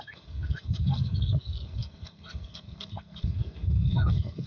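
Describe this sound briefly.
Grey francolins giving short, soft chirps and peeps, scattered through, some sliding quickly in pitch.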